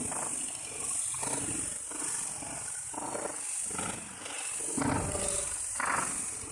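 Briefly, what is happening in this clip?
Many farmed crickets chirping together in a steady high-pitched chorus, over rustling and knocking as dry banana-leaf litter is handled in the pen.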